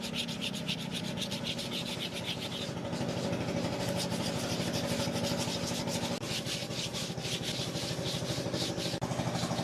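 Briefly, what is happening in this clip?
Sandpaper rubbed by hand in rapid back-and-forth strokes over a carved wooden piece, a steady scratchy hiss.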